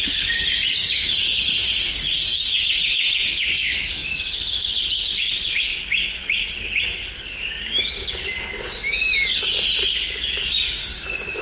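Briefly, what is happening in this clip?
Songbirds singing in forest.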